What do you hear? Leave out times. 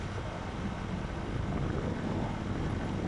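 Motocross bike engine under way.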